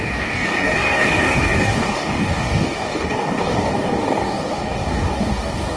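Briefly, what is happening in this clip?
JR Freight EF210 electric locomotive hauling a long container freight train past, a steady rumble with the rhythmic clatter of wagon wheels over rail joints.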